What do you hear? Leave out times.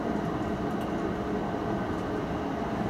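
Keihan limited express electric train running at speed, heard from inside the front of the train: a steady rumble with scattered sharp clicks of the wheels over rail joints and points.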